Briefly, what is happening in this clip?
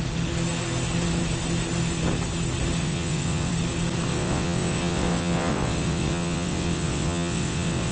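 Octocopter's eight 880kv brushless motors and 10-inch propellers humming steadily in flight, with a thin steady high whine over the hum.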